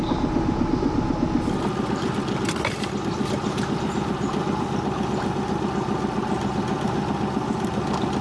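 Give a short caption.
Dinghy outboard motor running steadily under way.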